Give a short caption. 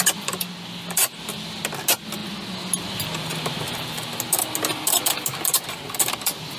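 Hand tools clinking and knocking in many sharp, irregular clicks during the tear-off of old wood soffit and fascia, with a low engine hum underneath.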